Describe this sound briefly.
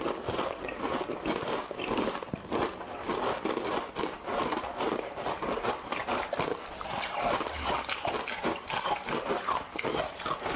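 Close-miked crunching and chewing of hard ice and foam ice coated in green powder, two eaters' sounds layered together into a dense, continuous crackle of bites.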